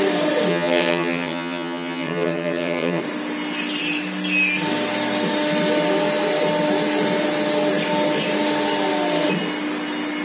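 CNC router's 5.5 kW spindle running at a steady pitch while carving a relief into a board, with the machine's axis drive motors whining in rising and falling glides as the head moves. The mix of tones shifts every few seconds as the head changes direction.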